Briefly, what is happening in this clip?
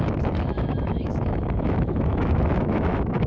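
Strong wind buffeting a phone's microphone.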